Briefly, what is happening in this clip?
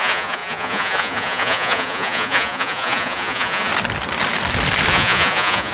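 Rain pattering on a clear plastic umbrella held overhead: a dense crackle of small drop hits over a steady hiss of rain.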